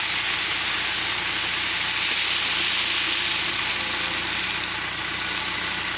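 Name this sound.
backhoe loader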